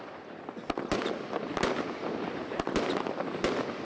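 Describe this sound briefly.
Lesli 'Pamela' fireworks cake firing shot after shot in quick succession, with launch thuds and bursting stars over a continuous hiss of burning effects.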